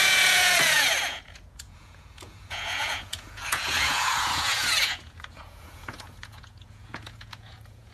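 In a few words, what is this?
electric drill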